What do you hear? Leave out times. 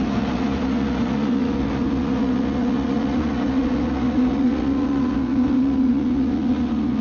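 1995 Honda CBR900RR's inline-four engine running hard at high revs.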